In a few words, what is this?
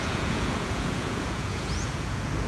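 bird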